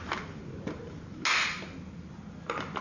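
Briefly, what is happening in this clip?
Tin toy car's thin sheet metal crackling, clicking and popping as heavy boots press down and rock on it, crushing it slowly. The sharp cracks come in irregular clusters.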